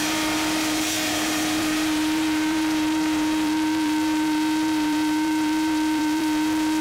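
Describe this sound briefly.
Wood shaper (spindle moulder) running at speed with a loud, steady hum, its raised-panel cutter cutting the curved edge of a wooden panel; a rushing cutting noise swells and fades several times as the panel is fed past the cutter.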